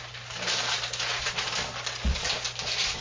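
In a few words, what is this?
plastic bag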